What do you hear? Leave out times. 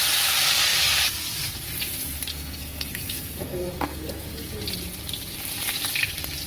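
Tofu frying in hot oil in a wok, a loud steady sizzle.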